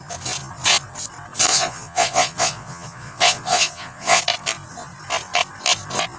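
Kitchen knife dicing a red onion on a chopping board: crisp crunching cuts through the onion and knocks of the blade on the board, irregular, about two or three a second.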